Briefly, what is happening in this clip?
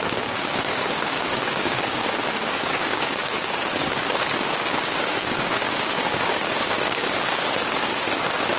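Steady rain, a dense even hiss of countless drops.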